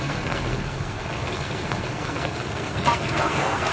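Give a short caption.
Chicken simmering and sizzling in its juices in a stainless steel pan.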